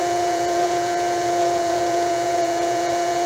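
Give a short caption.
Honda Magna V4 motorcycle engine at highway cruising speed.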